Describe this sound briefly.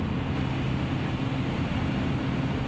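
Light aircraft's engine and propeller droning loudly inside the cabin.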